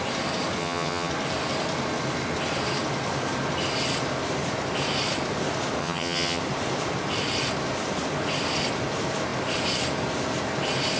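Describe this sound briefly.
Tymi Octans-126X OPP laminating machine running.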